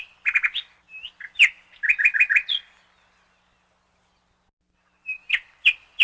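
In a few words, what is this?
bird sound effect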